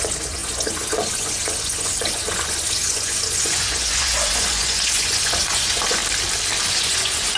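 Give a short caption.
Sea bream pieces frying in hot oil in a pan: a sizzle with many small crackles and pops.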